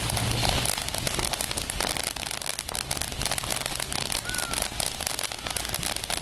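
Phantom Power Surge ground fountain firework spraying sparks: a continuous hiss packed with dense, rapid crackling.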